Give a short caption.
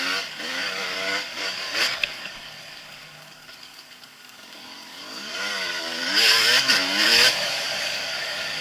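Dirt bike engine revving up and falling back again and again as the throttle is opened and closed.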